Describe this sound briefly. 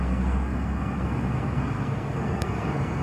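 Brushless electric motor of a hobby-grade RC buggy whining under acceleration.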